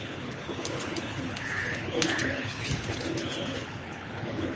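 Domestic pigeons cooing softly, with a few brief higher chirps and light clicks.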